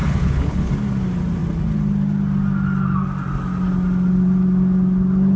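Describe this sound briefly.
2014 Camaro SS 1LE's 6.2-litre V8, heard from inside the cabin, pulling hard at full throttle through third and fourth gear at about 4,000 to 5,000 rpm over steady wind and tyre roar.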